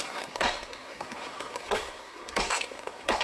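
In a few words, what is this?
knocks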